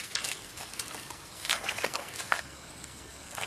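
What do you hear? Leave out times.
Hands sloshing and splashing through shallow muddy water, in irregular splashes with trickling water between them.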